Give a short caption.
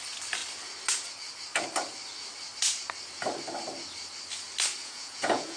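Dry firewood sticks cracking and knocking as they are broken and laid into a steel mangal to build a fire.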